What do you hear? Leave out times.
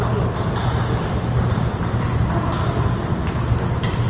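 Table tennis balls bouncing, heard as scattered sharp clicks at irregular intervals over a steady low hum.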